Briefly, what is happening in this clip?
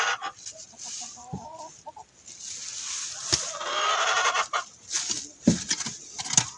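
Hens clucking.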